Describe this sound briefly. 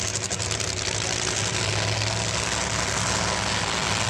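Two nitro-burning Funny Cars' supercharged V8 engines idling steadily while the cars back up and stage after their burnouts.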